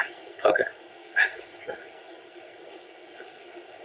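A person's brief vocal bursts, like a short chuckle or hiccup-like laugh, about half a second in, with a couple of fainter ones after, then only faint room hiss.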